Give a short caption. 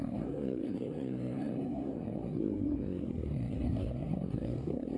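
Honda CRF450R four-stroke motocross bike engine, heard close up from the rider's own bike, revving up and down continuously as it accelerates, shifts and backs off around the track.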